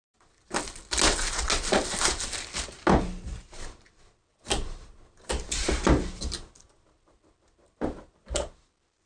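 Plastic shrink wrap being torn and crinkled off a trading-card hobby box, in a run of short rustling bursts, followed by two soft knocks near the end as the box is handled.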